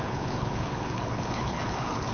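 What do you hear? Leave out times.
MTA city bus approaching and turning in.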